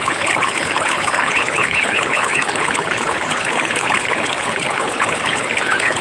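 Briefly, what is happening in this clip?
Mountain stream flowing steadily.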